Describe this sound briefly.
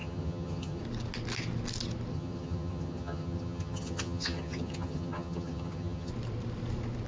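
Budgies biting and tearing small pieces from a sheet of paper held in the hand.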